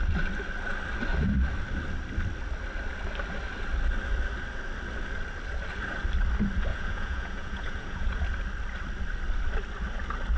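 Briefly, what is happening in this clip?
Sea water lapping and slapping against a kayak's hull as it drifts on a light chop, with wind buffeting the microphone in an uneven low rumble.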